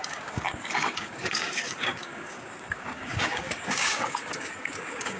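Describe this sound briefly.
River water sloshing and splashing around a man wading through the shallows with a cast net.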